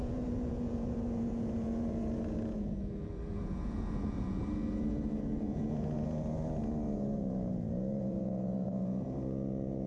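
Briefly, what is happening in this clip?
Kawasaki Ninja 250R's parallel-twin engine heard from the rider's seat under riding load.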